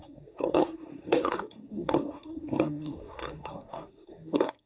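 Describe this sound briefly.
Close-miked crunching and chewing of a hard, brittle piece of baked clay.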